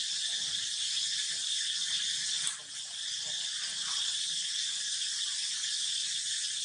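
Steady, high-pitched insect chorus droning without a break, with one brief dip a little over two and a half seconds in.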